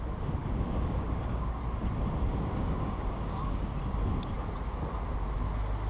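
A car driving along a road: a steady low rumble of engine and tyre noise.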